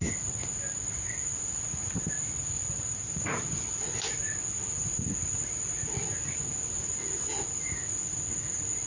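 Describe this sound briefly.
Crickets chirring in one steady high-pitched drone, with faint scattered chirps.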